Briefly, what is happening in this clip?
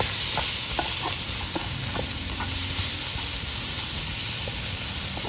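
Minced pork sizzling in a hot stainless-steel wok while a spatula stirs and scrapes it around the pan, with a few short ringing knocks of the spatula on the wok.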